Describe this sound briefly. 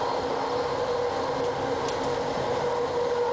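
Bombardier ART Mk II linear-induction-motor train running along its guideway, heard from inside the front car: a steady rolling rumble with a steady hum running under it throughout.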